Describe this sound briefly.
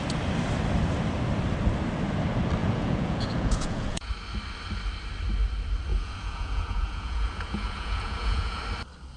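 Sea surf washing on a beach.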